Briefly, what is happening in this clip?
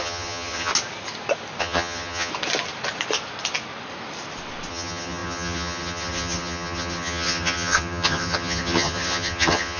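Irregular handling sounds: rustling, crinkling and tearing noises with scattered small clicks and knocks.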